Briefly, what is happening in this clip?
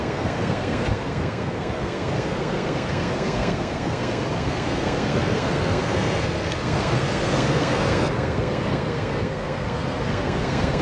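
Ocean surf breaking and washing over the rocks, a steady rushing wash that swells and eases, with wind rumbling on the microphone.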